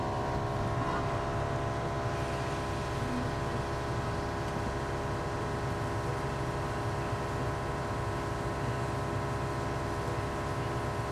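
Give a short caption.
Steady, unchanging kitchen hum of several held tones over a commercial gas range burner heating a steel frying pan, the water droplets in the pan boiling off.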